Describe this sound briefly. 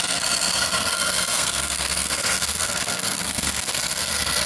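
Wire-feed welding on a steel pit bike frame.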